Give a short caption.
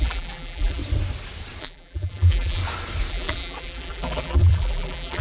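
Twigs being fed and shifted in an Emberlit stainless-steel wood-burning backpack stove: scattered clicks, knocks and scrapes of wood against the sheet-metal stove.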